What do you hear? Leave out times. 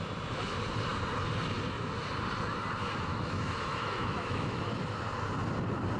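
Twin Rolls-Royce AE 3007 turbofans of an Embraer ERJ regional jet at take-off thrust, a steady rushing jet noise as the aircraft lifts off and climbs out.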